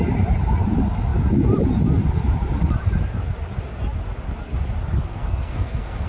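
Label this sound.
wind noise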